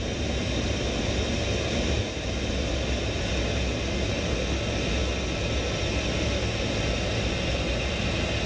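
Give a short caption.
A-10 Thunderbolt II's twin TF34 turbofan engines and rushing air, heard inside the cockpit in low-level flight: a steady rumble with faint steady whining tones.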